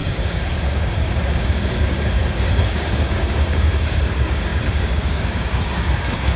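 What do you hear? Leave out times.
A long freight train's cars rolling past close by: a steady loud rumble of steel wheels on rail, with repeated clacking of the wheels over the rail joints.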